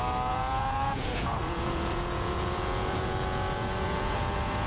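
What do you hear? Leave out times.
Reliant 750cc four-cylinder race engine in a small sports racer, heard from an onboard camera.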